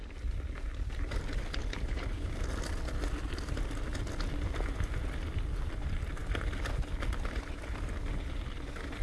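Trek Remedy 9.7 mountain bike riding down a rough, gravelly trail: the tyres crunch over loose stones and the bike rattles and clatters with many small knocks, over a constant low rumble.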